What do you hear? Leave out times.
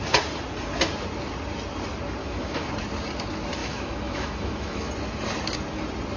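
DSNY rear-loader garbage truck running at the curb with a steady low drone.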